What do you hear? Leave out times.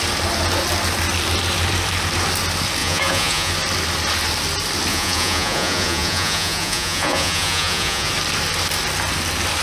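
Shredded cabbage and sliced potatoes sizzling in oil in a non-stick pan while a silicone spatula stirs and turns them over, a steady frying hiss.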